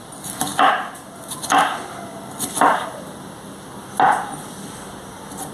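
Kitchen knife cutting red bell pepper on a wooden cutting board: four sharp knocks of the blade hitting the board, unevenly spaced, with a few softer cuts before and after.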